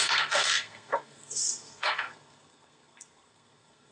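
Clattering clicks and rattles: a quick cluster in the first second, then a few single clicks up to about two seconds in.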